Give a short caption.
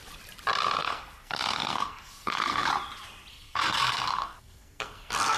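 Great egret calling.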